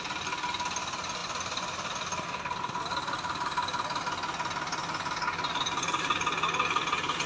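Farmtrac 60 tractor's diesel engine running with a knocking rattle as it pulls a trolley heavily loaded with sugarcane. It grows louder over the last few seconds.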